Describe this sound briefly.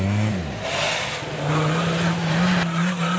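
Off-road trial vehicles' engines working hard up a steep dirt slope.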